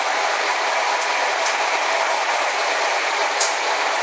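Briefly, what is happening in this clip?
Cable-hauled BART to OAK people-mover car running steadily along its elevated guideway, heard from inside the car: an even rolling and whirring noise with a few light clicks.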